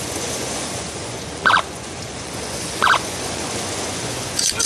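Steady wash of small waves on a rocky shore, with two short high chirps in the middle and a few sharp clicks near the end.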